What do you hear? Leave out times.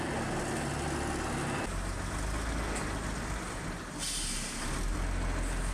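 Front-loader tractor engine running and revving under load while its bucket tips oats into a grain trailer.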